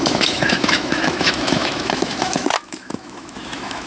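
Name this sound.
horse hooves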